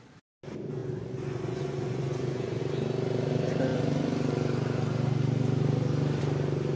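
A motor running with a steady, even hum that starts abruptly about half a second in, after a brief dropout.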